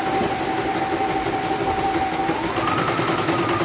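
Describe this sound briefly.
CNY computerized embroidery machine running steadily, stitching out a design with a steady motor whine.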